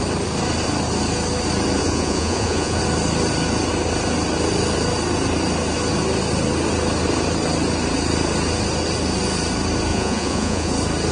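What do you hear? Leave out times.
Airbus Helicopters EC135 twin-turbine police helicopter running steadily on the ground ahead of take-off: a constant turbine whine over rotor and engine noise.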